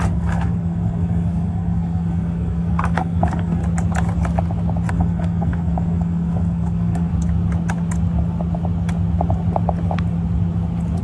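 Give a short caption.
Scattered light clicks of buttons being pressed on an old game, over a steady low hum.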